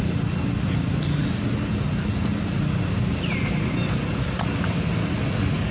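Steady low rumble of a motor vehicle running nearby, with a short high chirp about three and a half seconds in and a couple of faint ticks.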